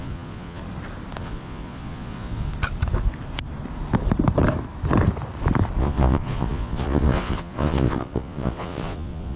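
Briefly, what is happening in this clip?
Steady hiss of a running creek and light rain.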